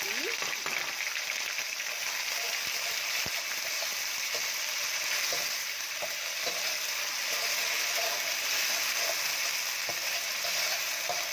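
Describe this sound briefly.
Blended shallot, garlic and ginger paste sizzling steadily in hot oil in a metal wok with whole spices, while it is stirred with a slotted metal spatula.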